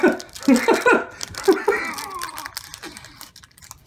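Indistinct voice sounds, like muttering or a giggle, over a run of small sharp clicks and crinkles of handling; the voice fades out after about two and a half seconds and the clicks thin out soon after.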